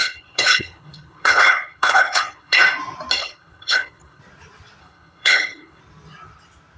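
Metal spoon scraping the inside of a metal pan, scooping cooked vermicelli out onto a plate: a quick run of short scrapes, about two a second, then a last one about five seconds in.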